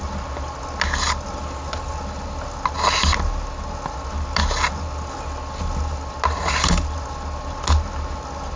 Sound effects > Objects / House appliances
FOLYProp-Blue Snowball Microphone, MCU Pencil, Put In, Out of Pencil Sharpener Hole Nicholas Judy TDC
Putting a pencil in and out of pencil sharpener hole.
Blue-brand, Blue-Snowball, foley, hole, pencil, pencil-sharpener, put